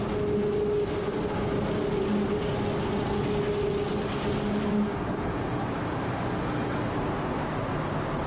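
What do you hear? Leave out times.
Sawmill log-deck chain conveyors and debarker machinery running: a steady mechanical din with a constant hum and a lower drone that comes and goes.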